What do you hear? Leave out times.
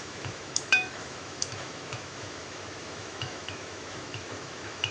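Wooden chopsticks tapping and scraping against a ceramic plate while mixing wasabi into soy sauce: irregular light clinks.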